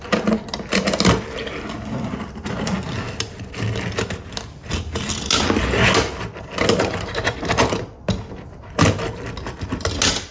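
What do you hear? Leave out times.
Diecast toy cars rolling on a wooden tabletop and clacking against one another in a long run of irregular clicks and knocks.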